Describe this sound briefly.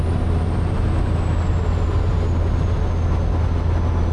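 Caterpillar diesel engine of a Peterbilt semi truck pulling hard as the rig gains highway speed, heard from inside the cab.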